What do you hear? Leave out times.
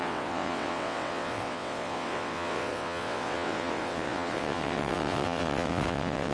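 Sea surf breaking and churning against rocks at the water's edge.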